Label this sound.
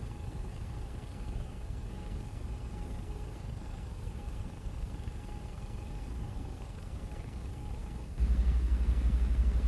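soundtrack hiss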